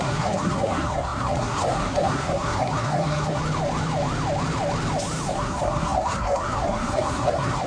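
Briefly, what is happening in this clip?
Fire engine siren heard from inside the truck's cab, over the steady hum of its engine.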